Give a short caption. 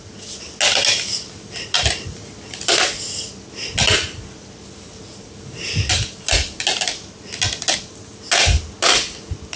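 A wire balloon whisk pressed into crumbly blue material in a plastic measuring jug, crushing it. About a dozen short, crisp crunches come at irregular intervals, some in quick clusters, with pauses between.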